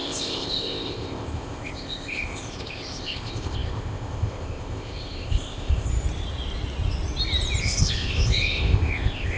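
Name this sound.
bird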